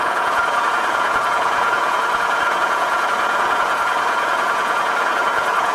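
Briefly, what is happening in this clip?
Machine spindle running a drill into a snapped, rusted steel exhaust stud sunk in an aluminium cylinder head, a steady whine that holds unchanged throughout.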